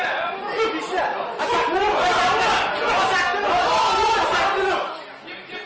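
Several voices of spectators and corners shouting encouragement to a fighter over one another. The shouting is loudest in the middle and dies down near the end.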